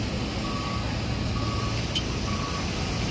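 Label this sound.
reversing alarm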